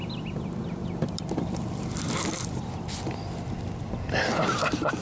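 Daiwa Seagate fishing reel being cranked against a hooked fish: a steady low whir with scattered ticks, then a short flurry of clicks and rattles about four and a half seconds in.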